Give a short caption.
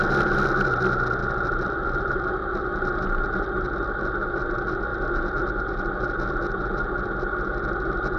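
Motorcycle engine running steadily at low revs while riding slowly, heard from the handlebars.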